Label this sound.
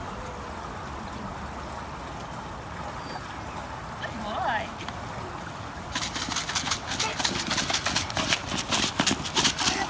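pig hooves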